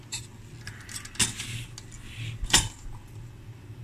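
A circuit board being handled and turned over by hand: faint rubbing with two light clicks, about one and a half seconds in and a louder one near three seconds, over a low steady hum.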